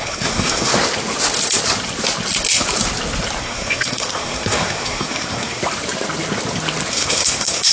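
Water trickling and splashing, with a few sharp clicks about one and a half seconds in and a cluster of them near the end.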